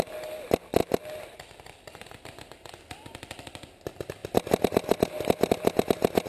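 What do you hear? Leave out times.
Paintball marker firing in long, rapid strings of shots, about four strings with short pauses between them.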